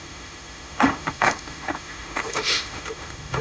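Ladle scooping wet cooked lentils out of a stainless steel pot: a sharp clink against the pot about half a second in, then a few softer clicks and quiet wet squishing as the lentils are dropped and spread on a dehydrator sheet.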